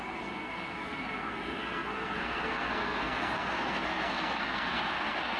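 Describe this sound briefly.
Royal Scot class steam locomotive 46100 approaching at full speed. The rush of its running and exhaust grows steadily louder as it nears.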